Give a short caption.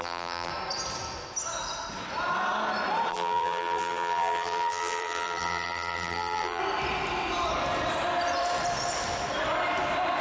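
Basketball game sounds echoing in a sports hall.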